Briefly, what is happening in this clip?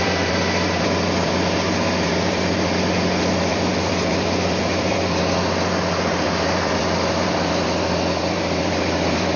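Heavy truck's diesel engine running steadily while driving, heard from inside the cab of an International 9900i.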